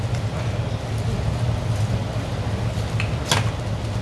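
Steady low hum of a restaurant ventilation fan, with a couple of light clicks from a pick working on steamed oyster shells about three seconds in.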